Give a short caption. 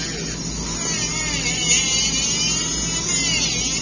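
Dental lab micromotor handpiece spinning a cone-shaped bur against the acrylic of an upper orthodontic retainer, trimming and finishing it. A steady high whine whose pitch wavers up and down as the bur bites into the plastic.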